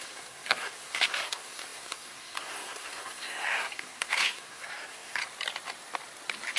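Wooden spatula stirring whole crabs in curry sauce in a black wok: irregular clacks and scrapes of shell and spatula against the pan, one longer scrape about three and a half seconds in, over a faint steady sizzle.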